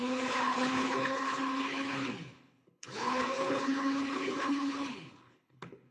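Electric hand blender running in a steel bowl, blending gram flour and buttermilk into a smooth batter, in two runs of about two and a half seconds each; the motor's pitch drops as it winds down at the end of each run.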